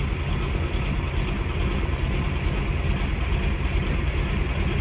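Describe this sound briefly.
de Havilland Canada DHC-2 Beaver floatplane's nine-cylinder radial engine and propeller running at low power as it taxis on the water, growing steadily louder.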